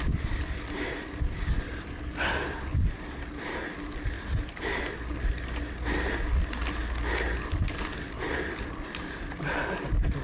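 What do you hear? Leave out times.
A cyclist breathing hard.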